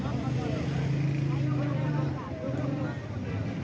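Busy street-market background: several people talking over the steady low drone of a vehicle engine. The drone is loudest a second or two in, then fades.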